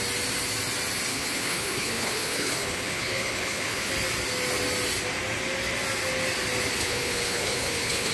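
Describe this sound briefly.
Steady mechanical hiss and whirr of running machinery, with a faint hum that wavers slowly in pitch throughout.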